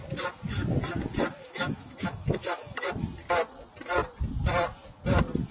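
Ratchet wrench being worked back and forth in short rasping strokes, about two a second, as a bolt is run down before torquing.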